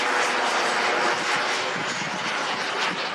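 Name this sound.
model jet turbine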